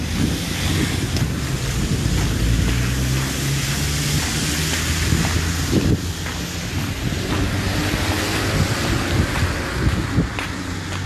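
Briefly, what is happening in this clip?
Wind rushing and buffeting on a handheld phone's microphone, swelling and easing, over a low steady hum of road traffic. A few short knocks come from handling the phone.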